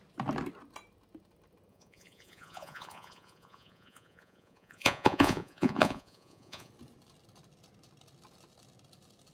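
Hot coffee poured from a glass coffee-maker carafe into a ceramic mug, a soft stream about two and a half seconds in. A cluster of loud clunks and clatter about four and a half to five and a half seconds in, the loudest sound here, as the carafe is set back down.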